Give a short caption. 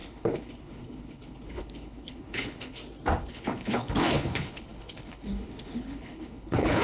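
Water running in short bursts, as from a kitchen tap.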